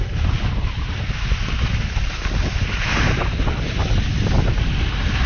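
Steady wind noise on the microphone of a pole-mounted action camera while snowboarding downhill, with the hiss of the snowboard scraping over hard snow swelling about halfway through and again near the end.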